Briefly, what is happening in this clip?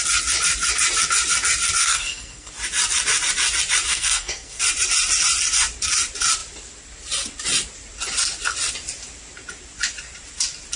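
Nylon cleaning brush scrubbing the polymer frame of a Springfield XD9 pistol, loosening dirt.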